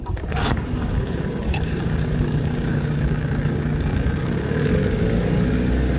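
1981 Johnson Seahorse 15 HP two-stroke outboard motor starting, already warm and with no choke, catching about a second in and then idling steadily.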